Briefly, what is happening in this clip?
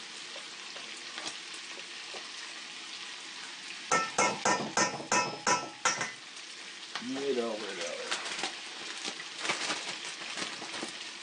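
Bacon sizzling in a cast-iron skillet throughout.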